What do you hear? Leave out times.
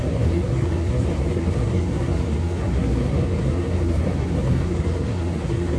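Consul 13 kg top-load washing machine (CWE13AB) in its spin cycle, the wash basket spinning at speed with a steady low motor hum and whir.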